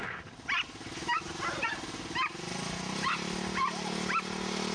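Nova Scotia Duck Tolling Retriever giving about eight short, high-pitched excited yelps. A motor hum comes in about two and a half seconds in, rises in pitch and then runs steadily, typical of a lure-coursing lure machine's drive motor pulling the lure.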